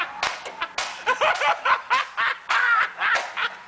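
High-pitched laughter with sharp clicks in between.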